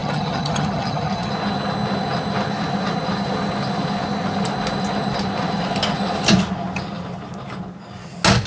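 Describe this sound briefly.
Metal lathe running steadily, its chuck spinning a small steel spacer, with a steady hum and a thin high whine.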